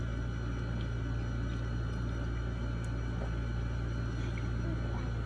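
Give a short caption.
Steady low electrical hum with a few faint, scattered ticks and clicks.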